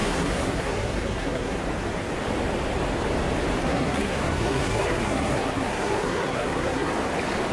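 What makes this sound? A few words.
sea waves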